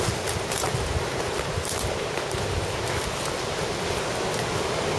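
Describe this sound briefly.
Footsteps crunching and snapping through dry leaf litter and fallen twigs, in irregular sharp crackles.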